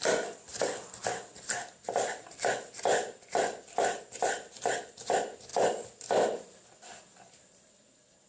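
Kitchen knife slicing green peppers into rings on a wooden cutting board: a steady run of knife knocks against the board, about two and a half a second, stopping a little over six seconds in.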